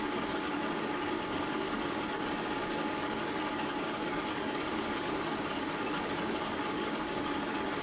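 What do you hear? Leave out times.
Brown & Sharpe No. 2 horizontal milling machine running at about 700 RPM, its Criterion boring head spinning a carbide boring bar in a bore in a hard cast crank handle. It makes a steady machine drone with a thin steady whine, unchanging throughout.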